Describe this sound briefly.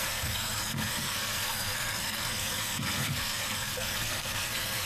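Pieces of salmon belly sizzling steadily in hot oil in a nonstick frying pan as more pieces are laid in, with occasional soft knocks.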